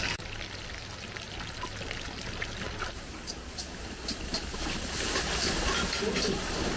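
Minced snake meat patty sizzling as it shallow-fries in hot oil in a pan, with popping, spattering crackles that grow busier in the second half.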